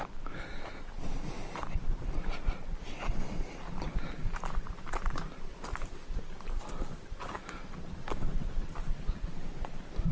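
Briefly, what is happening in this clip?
Footsteps crunching irregularly over dry palm fronds, twigs and cracked dirt, with rustling of dry brush.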